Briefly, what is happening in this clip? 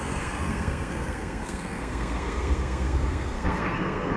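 City street traffic.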